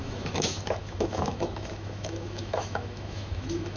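Scattered metallic clicks and clinks of hand tools on metal parts, the sharpest about half a second in, over a steady low hum.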